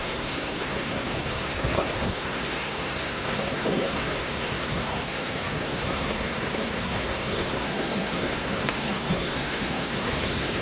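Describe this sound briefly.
Steady rush of running water in an Indian rhinoceros's bathing pool, with a few faint short knocks or splashes now and then.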